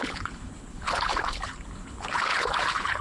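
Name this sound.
water splashing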